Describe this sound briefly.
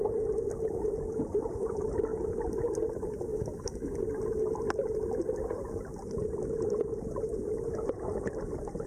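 Muffled underwater sound picked up by a submerged camera.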